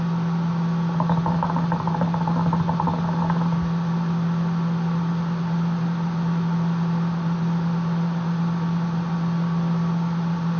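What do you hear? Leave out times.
Hookah water bubbling as smoke is drawn through the hose.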